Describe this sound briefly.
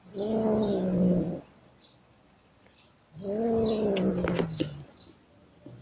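Cat caterwauling during mating: two long, drawn-out yowls.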